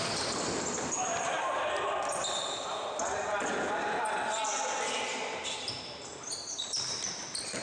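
Futsal being played on an indoor court: the ball is kicked and bounces on the hall floor while shoes give short high squeaks. Players shout throughout, and the hall echoes.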